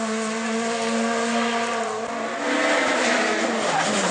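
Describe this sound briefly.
Rally cars passing one after another through tight corners, their engines revving high and changing pitch over and over as they shift gear, brake into the bends and accelerate out.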